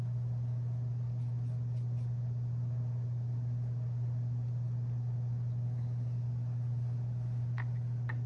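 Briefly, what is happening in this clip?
A steady low-pitched hum that does not change.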